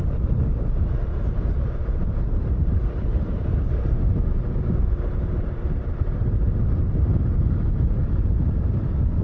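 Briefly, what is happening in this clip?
Riding noise from a Honda motorcycle at about 50 km/h: loud, steady wind rush over the microphone mixed with the running engine.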